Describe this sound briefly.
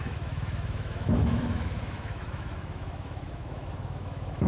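An engine running steadily with a low rumble.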